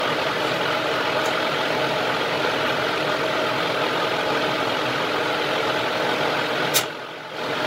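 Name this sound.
fan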